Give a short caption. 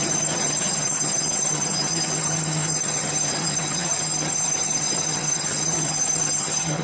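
Electric train standing at a station platform: a steady high-pitched whine over a low hum and general noise.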